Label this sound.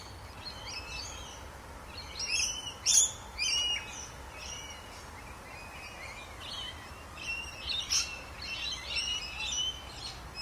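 birds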